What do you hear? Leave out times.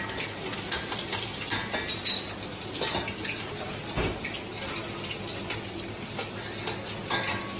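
Breaded seafood deep-frying in a large pot of hot oil: a steady sizzling hiss full of small crackles and pops over a steady low hum.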